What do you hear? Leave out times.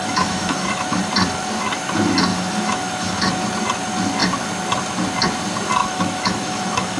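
Stator winding machine winding magnet wire onto a brushless outrunner stator.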